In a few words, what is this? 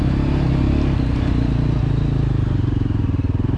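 motorcycle engine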